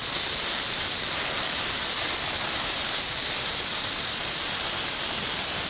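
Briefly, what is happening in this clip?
Steam locomotive's safety valves blowing off: a loud, steady, high-pitched hiss of escaping steam, the sign that the boiler is at full working pressure.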